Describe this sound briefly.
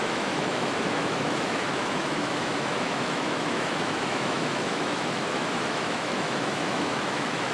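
A steady, even rushing noise in the construction tunnel.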